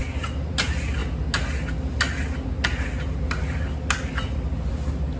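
Hand plaster trowel stroking green Venetian plaster across a sample board: each stroke a sharp click followed by a short scrape, about one and a half a second. The strokes are the tight finishing pass that smooths and compacts the plaster. A steady low hum runs underneath.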